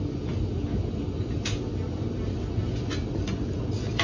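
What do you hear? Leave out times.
Long metal spoon stirring rice and water in a large aluminium pot, the spoon clinking against the pot now and then and the water swishing, over a steady low hum.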